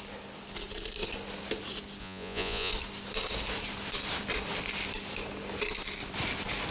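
Filleting knife drawn along a zander's rib bones, giving irregular crisp clicks and short scrapes as the blade passes over the bones.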